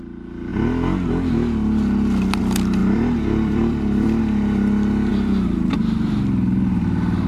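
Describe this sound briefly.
Big-bore V-twin ATV engines running.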